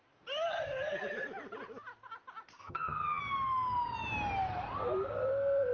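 A siren wailing, falling in pitch and then holding a high steady note, while a husky joins in with a long wavering howl from about two-thirds of the way in. Before that, a couple of seconds of unclear voice-like sounds and knocks.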